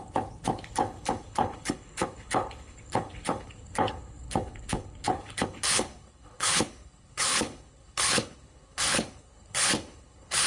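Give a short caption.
Chopping with a blade on a wooden block or board.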